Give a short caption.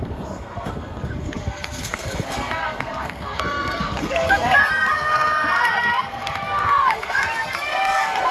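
Spectators shouting and cheering on runners in a race.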